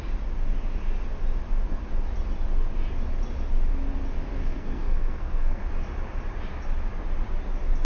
Cressingham Rd, Reading, UK - The Retreat Cabin
A ten minute meditation in the retreat cabin at the bottom of the garden of Reading Buddhist Priory (Spaced pair of Sennheiser 8020s + SD MixPre6)